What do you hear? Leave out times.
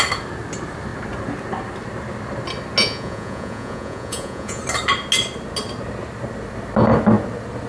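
Kitchenware clinking.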